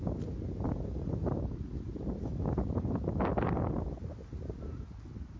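Wind buffeting a smartphone's microphone, a heavy low rumble, with rustling footsteps through grass and fallen leaves about every half second, busiest a little past the middle and easing off near the end.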